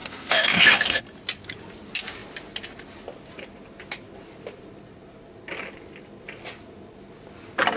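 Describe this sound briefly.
Metal tools and parts clinking and clattering on a workbench.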